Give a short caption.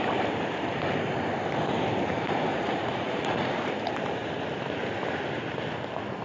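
Steady rush of wind and choppy sea water.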